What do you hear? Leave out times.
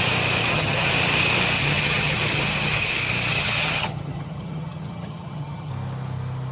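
Pressure washer wand spraying water onto house steps and siding.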